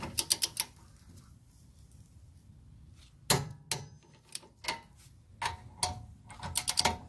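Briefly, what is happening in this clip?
Ratchet wrench and socket working the castellated nut on a new tie rod end: scattered clicks and clinks of metal tools.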